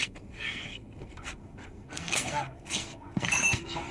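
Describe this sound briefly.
A few scattered clicks and clinks of small metal parts as a chainsaw's chain and sprocket are handled, one ringing clink coming late on.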